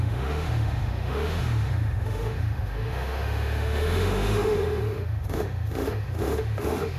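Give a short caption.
Yamaha FZ25's single-cylinder engine running with its air filter removed, revved up and down a few times to keep it running while throttle-body cleaner is sprayed into the intake.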